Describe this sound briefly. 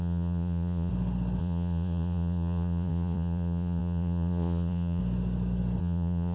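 2018 International semi truck's diesel engine running at a steady, held idle speed set through the cruise control, heard from inside the cab as an even low hum.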